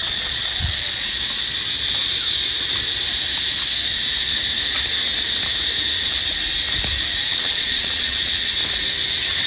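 Steady high-pitched drone of an outdoor insect chorus, with one low thump about a second in.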